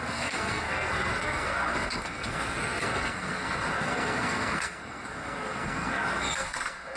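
Ambulance stretcher being pushed into the back of an ambulance: a steady rolling rumble and rattle, a sharp clack just under five seconds in, and another knock a couple of seconds later.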